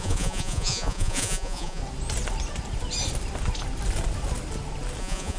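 Soft outdoor ambience: a low steady rumble with a few short, high bird chirps scattered about once a second.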